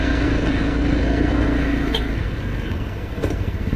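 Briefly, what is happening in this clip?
Honda CRF250 dirt bike's single-cylinder engine running steadily under throttle.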